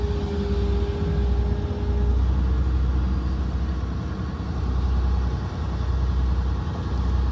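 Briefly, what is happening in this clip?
Excavator's diesel engine running, heard from inside the cab.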